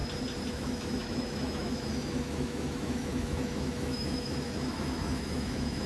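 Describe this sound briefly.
Steady machine noise: an even hiss over a low hum, with a high whine that drops out now and then and comes back at a slightly higher pitch, and a few faint knocks.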